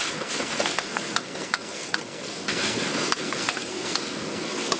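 Stir-frying in a wok: a metal ladle scraping and clacking irregularly against the iron wok as pork liver, peppers and onion are tossed, over a steady sizzle.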